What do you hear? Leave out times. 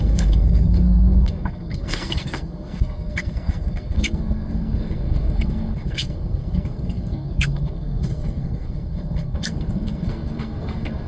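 Close-up eating sounds: biting and chewing a warm, crusty bread roll, with many small crackles and clicks from the crisp crust.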